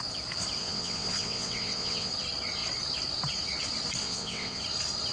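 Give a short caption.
Steady high-pitched insect drone.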